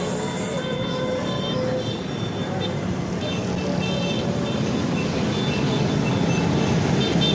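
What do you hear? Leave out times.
Many small motorcycles passing close by in a continuous stream, engines running and revving.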